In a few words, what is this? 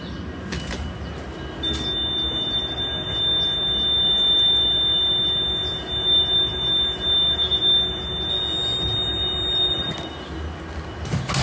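elevator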